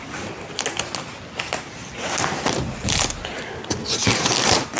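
A spiral-bound practice book and its plastic wrapping being handled. Faint scattered rustles and clicks grow into louder crinkling near the end.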